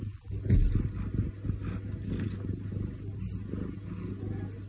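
A tabby cat purring faintly and steadily, with one brief soft thump about a second in.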